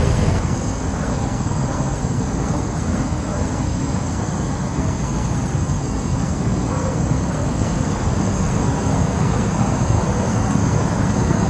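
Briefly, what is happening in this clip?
Steady low rumbling outdoor background noise with a faint high whine, shifting slightly with each shot change.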